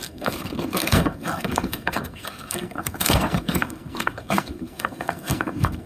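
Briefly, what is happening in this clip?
Cardboard toy packaging and its clear plastic window being pulled and torn open by hand: crinkling, rustling and tearing.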